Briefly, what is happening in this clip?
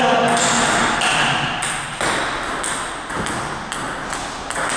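A table tennis rally: the ball clicking off the paddles and bouncing on the table in quick alternation, broken by short pauses between rallies. Voices of other people in the hall run underneath.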